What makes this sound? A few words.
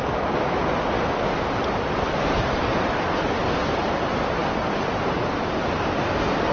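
wind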